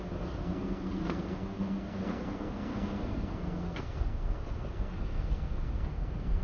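Twin Yamaha 225 outboard engines running steadily on a power catamaran crossing choppy waves, with rushing water and spray, a couple of brief splashes, and wind noise on the microphone.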